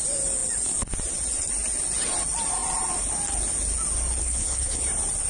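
Crows cawing now and then in short calls, over a steady high-pitched hiss. A sharp knock about a second in is the loudest sound.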